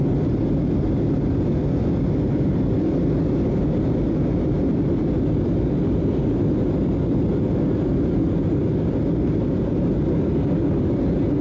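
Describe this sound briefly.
Steady, low-pitched cabin noise of an Airbus A320neo in flight: engine and airflow noise heard from inside the passenger cabin, unchanging throughout.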